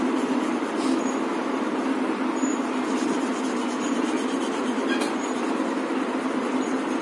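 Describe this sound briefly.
Graphite pencil shading on paper, the lead rubbed back and forth in a steady, continuous scratching.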